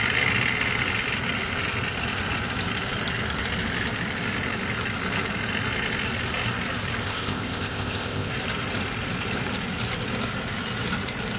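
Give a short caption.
Model goods train of Lowmac flat wagons running along the layout's track.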